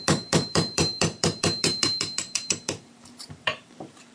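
Small hammer rapping a pin punch in quick, even taps, about five a second, with a faint high ring over them, driving the locking block pin out of a Smith & Wesson M&P Shield pistol frame. The taps stop about three seconds in, and a few lighter clicks follow.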